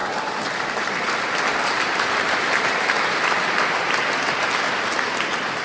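Audience applauding: a steady patter of many hands clapping, fading away just after the end.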